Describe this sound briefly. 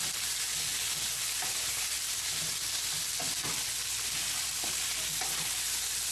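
Food sizzling in hot oil in a nonstick frying pan while a wooden spatula stirs it, scraping and tapping against the pan.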